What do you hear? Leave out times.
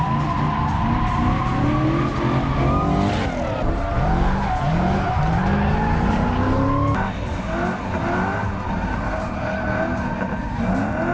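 Drift car engine revving hard in repeated rising sweeps as the car slides through a run, with tyres squealing and skidding.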